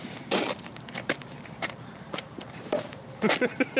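Handling noise from a phone camera being moved about: scattered rustles and light knocks, with one sharp click about three seconds in.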